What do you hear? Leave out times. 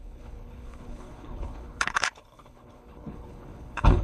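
Truck cab door being worked: a few sharp clicks and a short rattle.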